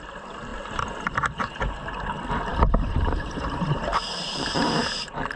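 Scuba diver breathing through a regulator underwater: a burst of exhaled bubbles rumbling and gurgling around the middle, then the hiss of an inhalation near the end.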